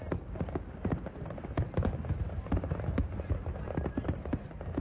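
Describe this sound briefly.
Fireworks display.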